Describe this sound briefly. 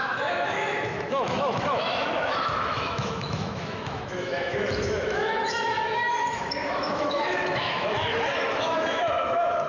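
A basketball being dribbled on a hardwood gym floor during play, with indistinct voices of players and spectators, all echoing in a large gym.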